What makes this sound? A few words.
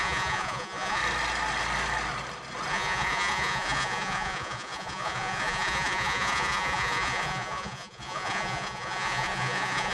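quilting machine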